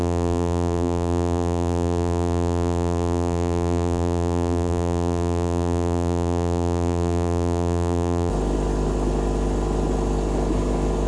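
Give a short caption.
Steady low electrical hum from running equipment.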